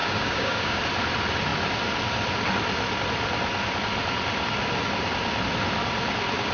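Hot-air plastic welding gun running steadily, a constant blowing hiss with a faint steady whine, while it melts plastic into a crack in a car bumper.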